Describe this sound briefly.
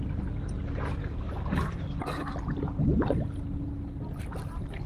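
Seawater sloshing and lapping over a submerged pontoon platform, with scattered small splashes over a faint steady low hum.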